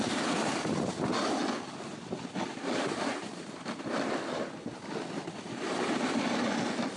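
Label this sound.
snowboard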